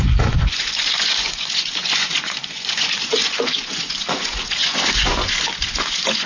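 Wet, soapy scrubbing on a motorcycle's handlebar controls, then water poured from a watering can splashing and trickling over the foam-covered bike, a crackly hiss with many small clicks.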